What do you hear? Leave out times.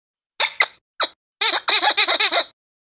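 Squeaky dog toy squeezed over and over in short groups of squeaks: a few single squeaks.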